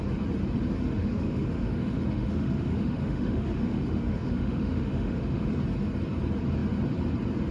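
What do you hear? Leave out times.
Steady low rumbling background noise, unchanging throughout, with no distinct events.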